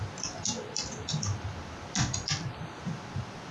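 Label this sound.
keyboard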